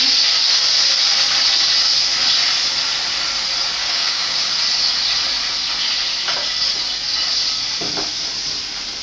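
Stuffed pork pockets sizzling in a frying pan with the hob just switched off, the hiss slowly dying down.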